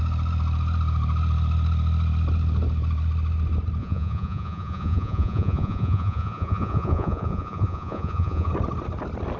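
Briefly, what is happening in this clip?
Triumph Street Triple 675's inline three-cylinder engine idling steadily.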